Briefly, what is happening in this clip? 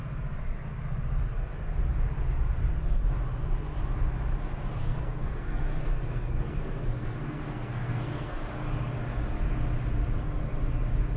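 Two Pacific National 81 class diesel-electric locomotives, each with an EMD 645 two-stroke V12, hauling a wheat train up a grade: a steady, deep engine rumble with a held low hum, swelling as they pass.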